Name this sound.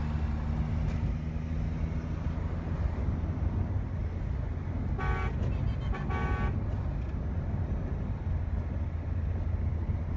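car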